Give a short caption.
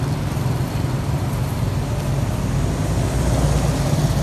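A vehicle engine running steadily at low revs, a low, even hum.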